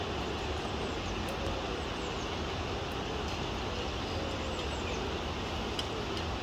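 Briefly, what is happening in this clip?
Steady low rumble of distant city road traffic.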